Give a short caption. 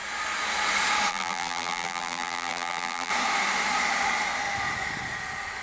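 Two electric multiple-unit trains passing in turn: a London Northwestern class 350 Desiro runs by.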